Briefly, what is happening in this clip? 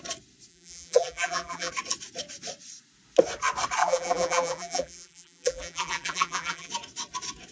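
A coin scratching the coating off a paper scratch-off lottery ticket, in repeated short bouts of rapid rubbing with brief pauses between them.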